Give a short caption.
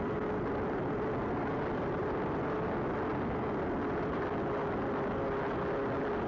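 Twin electric motors and propellers of an AtomRC Swordfish FPV plane in steady cruise: an even propeller hum over wind noise on the onboard camera's microphone.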